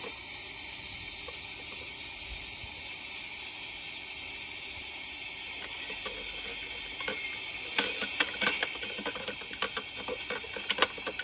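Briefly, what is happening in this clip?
Light plastic clicks and rattles as a small yellow plastic wheelie bin is tipped and shaken on the rear lifter of a toy garbage truck, emptying paper trash into the hopper.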